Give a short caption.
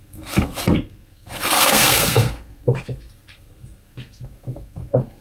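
Kitchen handling sounds: scattered light knocks and taps of utensils and bowls on a wooden cutting board and steel counter.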